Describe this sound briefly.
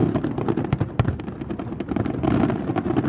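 Aerial fireworks display.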